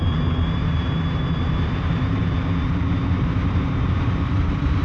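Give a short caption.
Multirotor drone's brushless electric motors and propellers running steadily in flight, heard close up from a camera on the frame. A dense low rumble and hum with a thin high motor whine that wavers slightly in pitch.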